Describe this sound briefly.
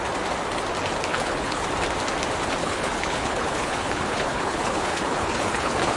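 Steady rain falling on the leaves of a tree: an even hiss with scattered crisp drop taps.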